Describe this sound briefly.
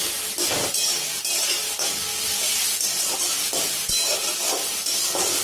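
Potatoes, green peas and spring-onion stalks sizzling in oil in a metal kadai while a steel spatula stirs and scrapes them against the pan.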